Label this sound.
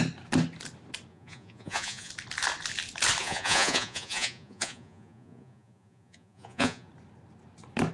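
card pack wrapper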